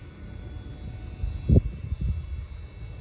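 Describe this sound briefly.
WaterTech Volt FX-8LI battery-powered pool vacuum running underwater on its pole, a quiet steady hum under a low rumble.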